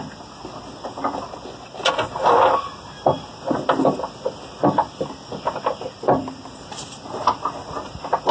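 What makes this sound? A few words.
hand tools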